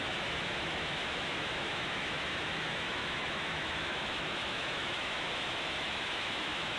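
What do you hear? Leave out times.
Racing ATV engines running around an indoor stadium arena, blended with crowd noise into a loud, steady wash.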